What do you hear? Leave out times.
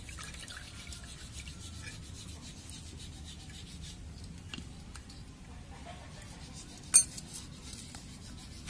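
Chickens calling.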